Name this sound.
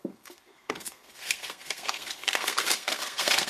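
paper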